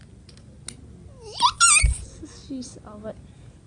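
A child's high-pitched, wavering squeal, rising and then wobbling, about one and a half seconds in, with a dull thump right after it; short murmured speech follows.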